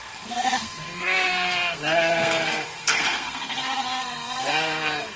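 Zwartbles lambs bleating, about four separate calls, two of them long and drawn out: they are calling for their ewe, whom they don't recognise after her shearing.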